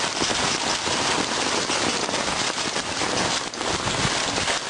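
Heavy rain falling in a thunderstorm: a steady dense hiss with many sharp close drop hits.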